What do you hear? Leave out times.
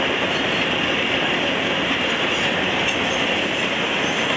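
CSX manifest freight train's covered hopper cars rolling past, a steady heavy noise of steel wheels on rail.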